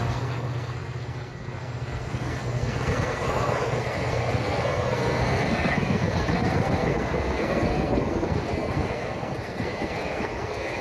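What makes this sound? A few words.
train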